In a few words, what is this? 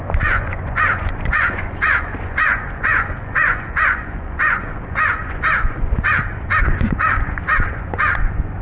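crow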